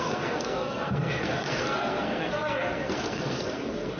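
Voices of people talking in a large sports hall, with a single dull thud about a second in.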